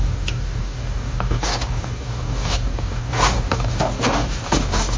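Cardboard-and-plastic blister packaging of a boxed action figure rubbing and crinkling in the hands as it is turned over: a run of short scratchy sounds from about one and a half seconds in, over a faint low hum.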